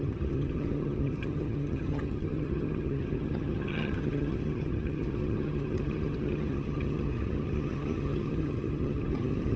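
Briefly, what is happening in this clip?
Strong wind buffeting a chest-mounted camera's microphone.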